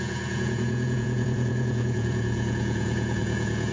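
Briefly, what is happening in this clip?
Toyota Corolla 1.8 VVT-i four-cylinder idling through an aftermarket exhaust.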